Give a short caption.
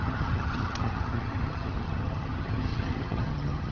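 A car passing on the road.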